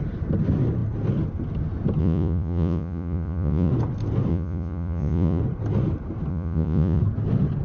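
Low, uneven rumble inside a Honda Odyssey minivan's cabin: engine and road noise, swelling and dipping about once a second.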